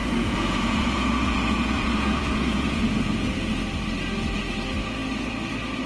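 Boeing 777-200's jet engines running at taxi power as the airliner rolls past close by, a steady loud rumble and whine that swells about one and a half seconds in and then eases slightly.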